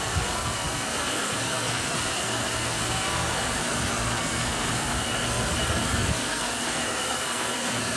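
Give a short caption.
A 2006 Star SB-16D CNC Swiss-type lathe running a machining cycle: a steady whirring hiss of the spindle and coolant spray, with a faint high steady tone and a few light clicks.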